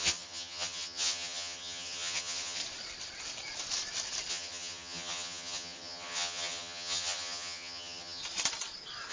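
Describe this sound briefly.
Dry leaf litter and twigs rustling and crackling under bare feet and hands as sticks are gathered, in irregular scuffs and snaps.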